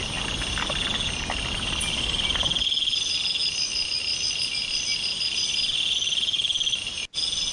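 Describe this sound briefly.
Night insects chirping in steady pulsed bursts.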